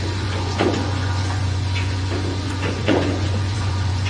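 Automatic bamboo clothespin spring assembling machine running: a steady low hum from its vibratory bowl feeders, with a sharp clack from the assembly head roughly once a second as it works through its cycle.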